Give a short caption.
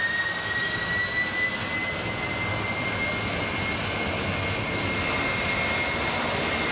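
Airbus A310 freighter's twin jet engines spooling up for the takeoff roll.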